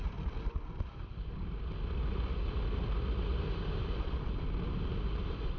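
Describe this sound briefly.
Turbocharged side-by-side UTV under way on a dirt road: the engine runs steadily under the sound of wind and tyres on dirt.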